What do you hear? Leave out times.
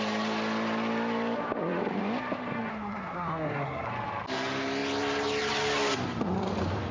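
Tuned Subaru Impreza GC8's turbocharged flat-four engine at full throttle, the revs climbing and dropping several times through gear changes.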